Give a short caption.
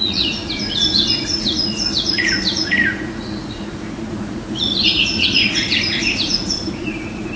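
Male Japanese thrush singing.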